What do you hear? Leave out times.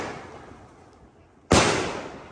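Backyard aerial fireworks going off.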